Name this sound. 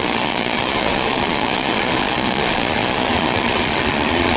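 train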